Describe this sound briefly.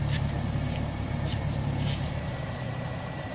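Small motorbike engine idling steadily, just after being started.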